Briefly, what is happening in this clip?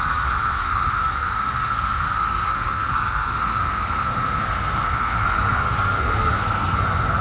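Chorus of periodical (17-year) cicadas: a continuous, very loud, steady droning whine held at one pitch.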